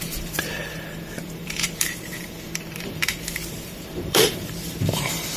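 Small clicks and rattles of crocodile-clip test leads being clipped onto a smart plug's pins, with one sharp click about four seconds in and a softer knock just after, over a faint steady hum.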